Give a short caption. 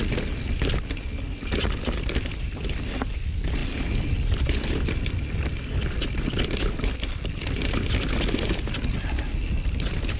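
Rocky Mountain Slayer full-suspension mountain bike descending a dirt singletrack: tyres rolling over dirt, with chain and frame rattling over bumps. Heavy wind rumbles on the camera's microphone.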